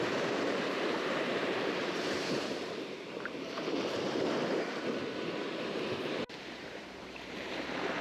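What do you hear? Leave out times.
Small waves breaking and washing up a sandy beach, with wind on the microphone; the surf swells and fades in slow washes.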